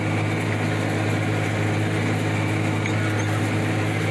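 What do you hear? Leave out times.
A tractor engine running steadily under load while it pulls a round baler that is taking in hay, heard from inside the cab. It makes a constant, unchanging drone with a strong low hum.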